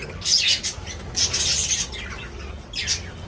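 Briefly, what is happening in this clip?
A flock of budgerigars chattering, chirping and squawking, the busy chatter coming in waves with a few short, quieter lulls.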